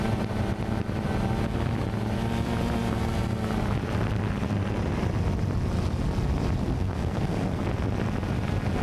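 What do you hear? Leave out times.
DJI Phantom 2 quadcopter's four motors and propellers, heard from the drone's own camera.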